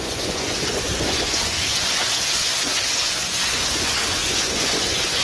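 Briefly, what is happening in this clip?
Rain mixed with hail falling steadily, with wind buffeting the microphone.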